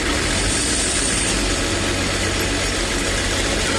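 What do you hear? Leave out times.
Mahindra Bolero pickup's diesel engine running at low revs as it drives up onto a river ferry: a steady low rumble.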